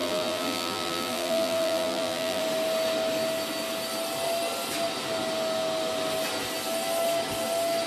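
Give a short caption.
Small canister vacuum cleaner switched on.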